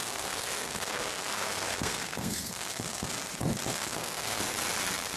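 Firework fountain spraying sparks: a continuous hiss with a dense, irregular crackle of small pops.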